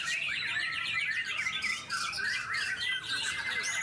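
White-rumped shama (murai batu) singing a fast, unbroken stream of chirps, trills and whistled glides, with other caged shamas singing around it.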